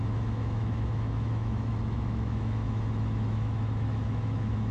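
Rotax 912ULS four-cylinder engine and propeller of a Zenith STOL CH 701 droning steadily in cruise flight, heard inside the cabin as an even low hum over a constant rush.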